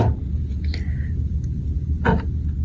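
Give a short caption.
Low steady room hum with a few soft handling sounds of two pairs of chain-nose pliers being picked up.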